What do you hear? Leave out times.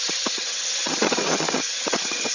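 Electric angle grinder with an abrasive disc running against a brass oil lamp, a loud steady hissing grind.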